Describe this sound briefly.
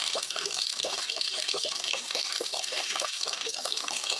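Steady trickling and splashing of water in a concrete duck trough: a dense patter of fine drips and spatter.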